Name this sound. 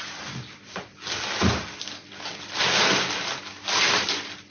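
glass dish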